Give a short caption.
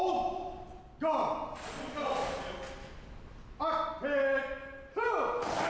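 Military drill commands shouted in a run of long, drawn-out calls, one after another, echoing in a large hall.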